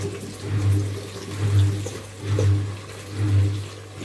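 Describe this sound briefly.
Sliced onions sizzling in hot oil in a large pot as they are stirred with a fork, with light scrapes of the fork on the pot.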